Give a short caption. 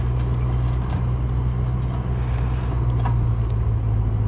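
Steady low rumble throughout, with a few faint clicks.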